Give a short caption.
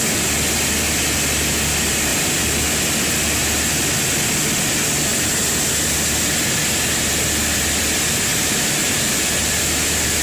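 Cabin noise of a Beechcraft BE-76 Duchess in flight: its twin Lycoming O-360 engines and propellers running in a steady loud drone, with an uneven throb in the low end and a steady high whine.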